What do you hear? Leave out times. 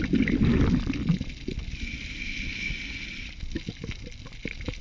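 Scuba diver breathing through a regulator underwater.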